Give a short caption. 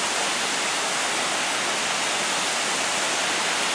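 Large man-made waterfall pouring over a tall concrete wall: a steady rush of falling water with a high drop.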